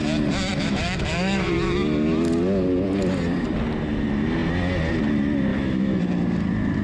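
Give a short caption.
Motocross bike engine, loud and close, revving with other bikes around it.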